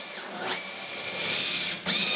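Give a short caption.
Cordless drill boring a hole down through a wooden canoe seat frame and inwale: two short bursts of drilling.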